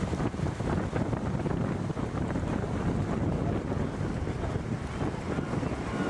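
Wind buffeting the microphone, a steady rumble and hiss, over the rush of water from a boat on the move.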